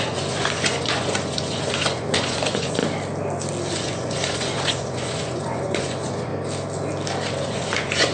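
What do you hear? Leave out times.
A fork mashing a raw burger mince mixture in a plastic bowl: irregular clicks and taps of the fork against the plastic, over a steady low hum.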